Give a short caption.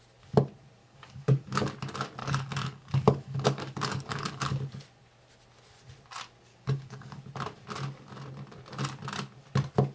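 Rex Cube twisty puzzle being turned by hand: quick, irregular runs of plastic clicking and clacking as its corners are twisted, broken by short pauses.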